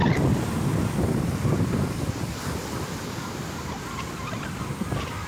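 Ocean surf breaking on the beach, a steady wash of waves, with wind blowing across the microphone.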